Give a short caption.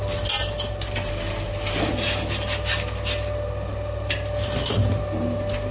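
Cleaned crab pieces being handled in an aluminium bowl in a steel sink: light clatter of shells against metal with scattered knocks.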